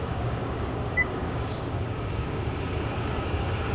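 The 2020 Honda Civic's climate-control blower fan running steadily, air rushing from the dash vents over a low hum, with one short high touchscreen beep about a second in.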